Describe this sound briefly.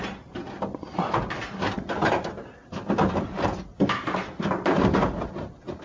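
Sheet-metal duct being pushed and worked back into place against a humidifier's housing.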